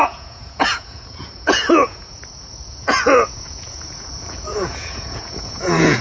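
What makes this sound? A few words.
cough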